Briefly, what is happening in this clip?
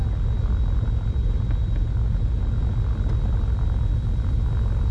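Twin six-cylinder Continental piston engines of a Cessna 310Q running at low taxi power, heard inside the cabin as a steady low drone, with a faint steady high whine above it.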